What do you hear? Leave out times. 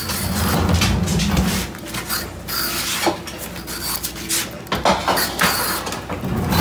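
Knife blade scraping the skin off a long Italian gourd in repeated downward peeling strokes.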